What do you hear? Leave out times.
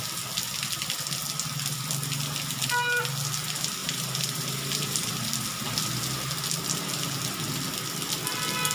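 Heavy rain pouring down on a busy road, with traffic running through it. Vehicle horns honk several times.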